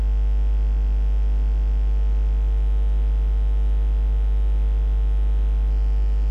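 Steady electrical hum with a stack of even overtones, typical of mains hum picked up by a computer microphone setup. A brief voice sound comes in near the end.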